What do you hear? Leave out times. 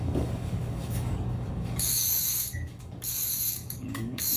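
Clicker on a purple Avet conventional fishing reel buzzing as the spool is spun by hand.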